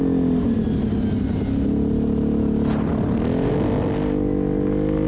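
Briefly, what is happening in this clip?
Kawasaki KFX 700 ATV's V-twin engine running under way, mostly holding a steady pitch.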